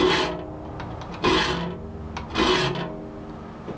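Hand file rasping across the steel teeth of a handsaw clamped in a saw vise: three short, even strokes about a second and a quarter apart, with the blade ringing faintly after each. The dull saw is being sharpened tooth by tooth with counted file strokes.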